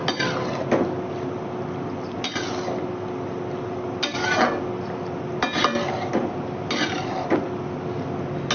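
A perforated steel ladle stirring macaroni in a steel kadhai: irregular metal scrapes and clinks against the pan, about one every second or so.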